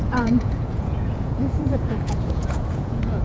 University Hill, Boulder, CO, USA - Wednesday Afternoon
Walking home from the hill I hit a hot spot where I started hearing a variety of various noises.
February 2013